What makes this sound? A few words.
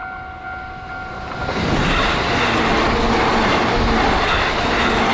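train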